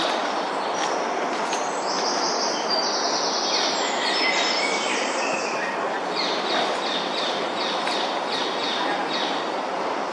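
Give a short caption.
Wild birds chirping and calling over a steady background rush of noise.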